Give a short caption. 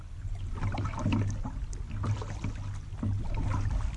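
River water rushing and splashing against a kayak's hull as it moves downstream, with paddle strokes dipping into the water.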